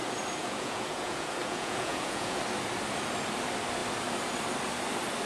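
Steady, even rushing hiss of room noise with no distinct events.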